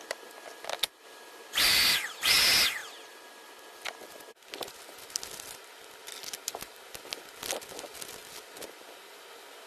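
Two short loud bursts of a motor running, about one and a half seconds in, each cut off after under a second. Then crinkling of a plastic bag and light clicks from handling a small plastic part.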